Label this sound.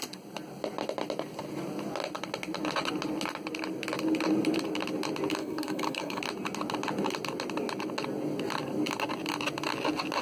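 fingernail tapping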